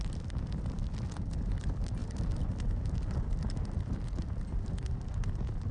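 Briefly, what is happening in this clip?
Crackling campfire sound: a steady low rumble with many small pops and crackles scattered through it.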